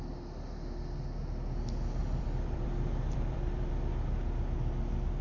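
A steady low motor rumble with a faint steady hum over it, growing slowly louder, and two faint clicks a little past one and a half and three seconds in.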